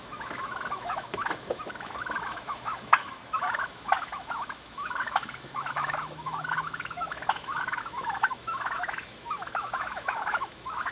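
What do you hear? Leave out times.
A flock of wild turkeys calling close by: a constant chatter of short, overlapping calls.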